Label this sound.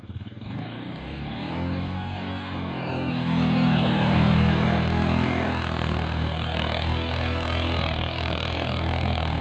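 ATV engine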